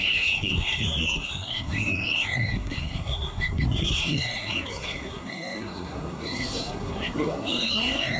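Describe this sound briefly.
A flock of seabirds calling, many short rising-and-falling calls overlapping throughout, over low gusts of wind on the microphone.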